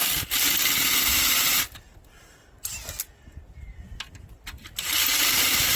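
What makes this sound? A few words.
hole saw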